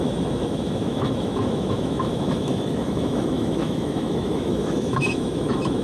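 Canister-top gas camping stove burning with a steady rush under a small metal pot, with a few faint clinks of a utensil stirring rice in the pot.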